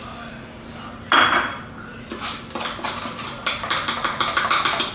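Cat food bowls and a ceramic plate clinking and knocking on a wooden floor as ragdoll cats and kittens eat from them. One sharp clack about a second in, then a run of quick clinks near the end.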